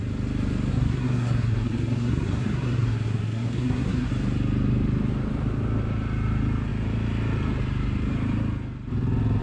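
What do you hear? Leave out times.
ATV (quad) engine running steadily under way on a dirt trail.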